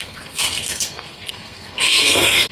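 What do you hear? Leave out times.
A person eating: close chewing and biting, with small crunches and clicks.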